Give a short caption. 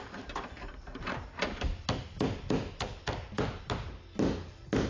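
A hand hammer tapping repeatedly.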